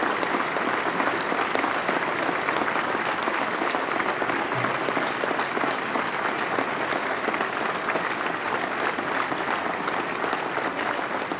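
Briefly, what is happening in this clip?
A large crowd applauding.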